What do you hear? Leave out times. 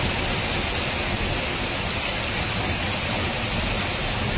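Heavy rain falling steadily, with the fine ticking of drops on nearby surfaces.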